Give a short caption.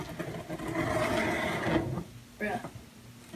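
Scissors cutting and scraping at the packing tape and cardboard of a box.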